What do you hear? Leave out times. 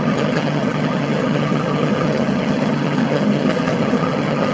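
A 7.25-inch gauge miniature diesel locomotive running steadily under way, its engine and the train's wheels on the track making a continuous rumble.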